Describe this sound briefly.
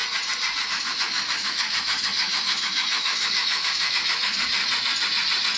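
Sound decoder of a Hornby GWR 28xx 2-8-0 model steam locomotive playing steady, fast steam exhaust beats through a small 28 mm speaker in the tender, thin and without bass.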